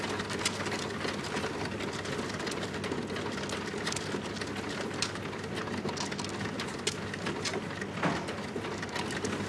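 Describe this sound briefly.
Mahjong tiles clicking as they are drawn from the wall and set down or discarded on the table: scattered light clicks, a few sharper ones, over a steady low hum and hiss.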